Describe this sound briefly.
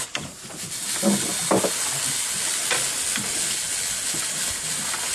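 Large conventional fishing reel being cranked by hand to bring in line: a steady hiss with a few sharp clicks.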